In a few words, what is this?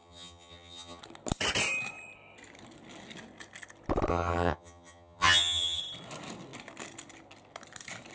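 toy train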